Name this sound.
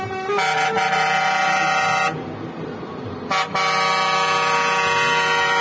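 air horn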